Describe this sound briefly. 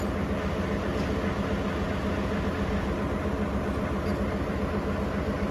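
A locomotive running slowly toward and past the listener with a steady rumble of engine and rails.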